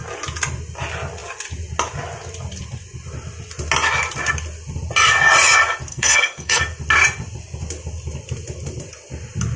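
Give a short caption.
A metal spoon and ladle scrape and clink against a non-stick pan and a steel plate as thick semolina batter is scooped out and spread.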